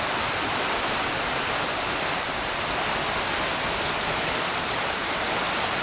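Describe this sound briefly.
Steady rush of whitewater from the cascades of Josephine Falls, the creek pouring over and around boulders.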